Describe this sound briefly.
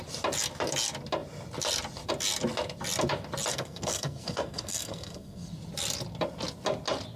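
Hand ratchet wrench clicking in quick runs of strokes, turning the bolts of a side access panel.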